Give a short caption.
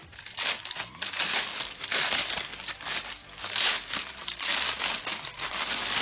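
Clear plastic packaging bag crinkling and rustling in irregular bursts as it is pulled open by hand.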